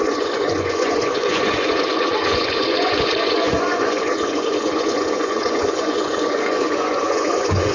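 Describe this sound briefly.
Tripe stew simmering in an open stainless pressure cooker on the stove: a steady bubbling hiss that does not change.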